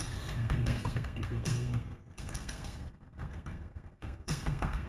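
Typing on a computer keyboard: irregular runs of keystrokes with a pause in the middle. A low steady hum sounds under the first two seconds and then stops.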